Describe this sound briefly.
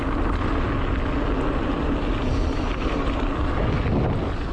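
Mountain bike riding fast downhill on a gravel track: wind rushing over the camera microphone and tyres rolling and crunching over loose stones, with scattered knocks and rattles from the bike over bumps.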